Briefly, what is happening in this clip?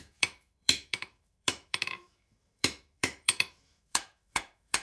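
Hammer forging wrought iron on a steel anvil.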